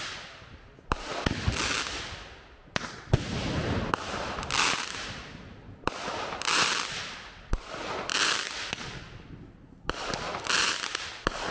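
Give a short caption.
Small consumer firework cakes firing shot after shot.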